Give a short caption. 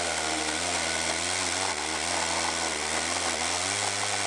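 Two-stroke chainsaw mounted in a homemade chainsaw mill, running continuously while ripping a log lengthwise into a board.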